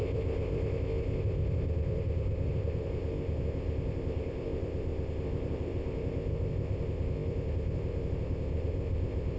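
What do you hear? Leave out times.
Robin light aircraft's piston engine and propeller droning steadily, heard from inside the cockpit.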